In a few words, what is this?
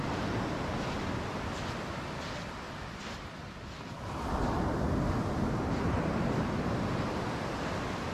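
ocean waves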